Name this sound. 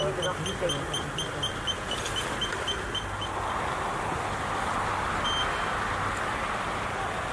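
gas detector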